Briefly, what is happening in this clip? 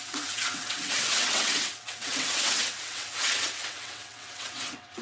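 Clear plastic bag crinkling and rustling in irregular bursts as it is pulled off a resin 3D printer's red acrylic UV cover.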